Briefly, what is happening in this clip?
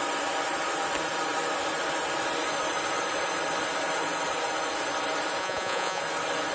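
CNC lathe cutting a metal velocity stack: a steady machine whine with the scrape of the cutting tool.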